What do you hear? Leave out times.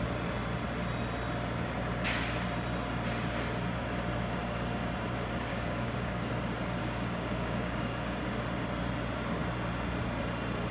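Taiwan Railways EMU500 electric multiple unit standing at a platform with its doors open, its onboard equipment giving a steady hum with a faint held tone.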